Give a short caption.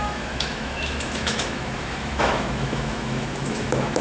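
Fingers tapping on the outsole of a Nike Air Foamposite One sneaker.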